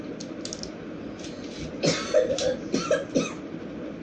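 A person coughing and clearing their throat several times about halfway through, over a steady background hiss.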